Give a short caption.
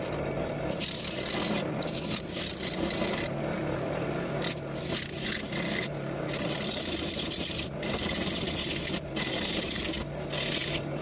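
Turning tool cutting a black walnut bowl blank spinning on a wood lathe: rough scraping cuts in rapid, irregular bursts over the lathe motor's steady hum, typical of roughing an uneven blank.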